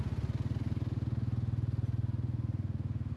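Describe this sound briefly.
Motorcycle taxi's engine running under way, heard close up from the pillion seat as a steady low pulsing rumble.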